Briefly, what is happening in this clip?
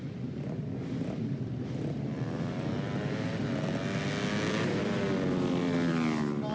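Yamaha Jupiter underbone race motorcycles with small single-cylinder four-stroke engines, revved hard as they ride past. The pitch rises and falls over and over with throttle, gear changes and each pass.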